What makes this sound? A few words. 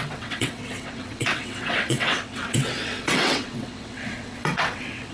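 cutlery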